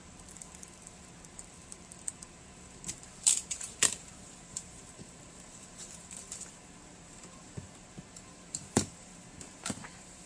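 Light handling noises while a table tennis rubber sheet is trimmed around a blade with a utility knife and the offcut peeled away: soft scraping with a few sharp clicks and knocks, two close together about three and a half seconds in and two more near the end.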